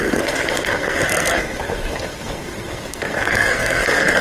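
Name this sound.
fishing reel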